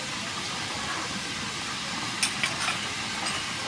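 Chili sauce and oil sizzling steadily in a hot frying pan, with a few light clicks of a metal spoon against a small bowl about two and a half seconds in.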